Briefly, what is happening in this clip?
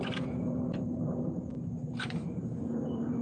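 Metal screwdriver prying against a rusty front disc-brake caliper to work the stuck caliper loose: a few sharp metal clicks and scrapes now and then, over a steady low hum.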